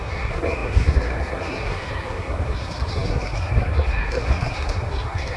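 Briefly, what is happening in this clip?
A horse loping on soft arena dirt, its hoofbeats coming as muffled, uneven low thuds. Thin, wavering high chirps and whistling tones sound over them.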